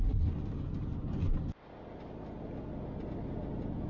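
Motorhome driving on the road, heard from inside the cab: a steady low road and engine rumble with a few heavier low thumps in the first second and a half. About two seconds in it cuts off abruptly, then a steady driving rumble fades back up and holds.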